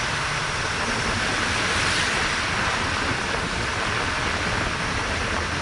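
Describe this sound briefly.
Steady rush of wind and road noise in a moving bus, with a low rumble underneath.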